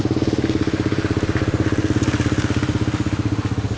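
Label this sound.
engine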